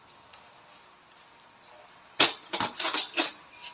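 Small metal CO2 cartridges clicking and clinking against each other and the box as a hand gathers them out of the packaging. About two seconds of quiet come first, then a quick run of sharp clinks.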